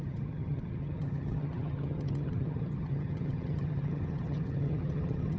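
Car driving along, heard from inside the cabin: a steady low rumble of engine and tyre noise.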